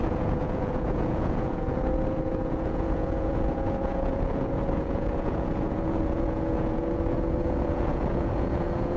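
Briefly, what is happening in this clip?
Motorcycle engine running steadily at cruising speed, heard from the rider's seat over a heavy, constant wind rumble on the microphone.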